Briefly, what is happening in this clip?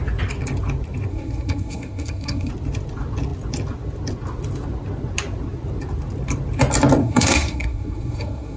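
Metal links of a Leatherman multi-tool bracelet clicking and clinking as they are handled and fitted together.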